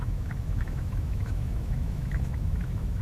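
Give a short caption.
European badgers chewing food: faint, irregular small clicks and crunches over a steady low hum.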